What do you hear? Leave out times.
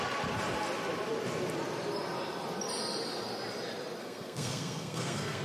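Echoing indoor sports-hall ambience: voices and shouts from players and spectators, with a few thuds of the futsal ball on the court floor.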